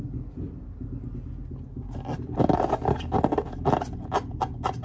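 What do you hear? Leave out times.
Fingers rubbing and squeezing slime-filled latex balloons.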